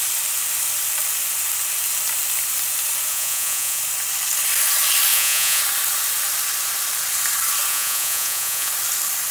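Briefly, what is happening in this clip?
Marinated chicken leg pieces sizzling loudly in hot oil on a ridged grill pan, starting as the first piece goes down.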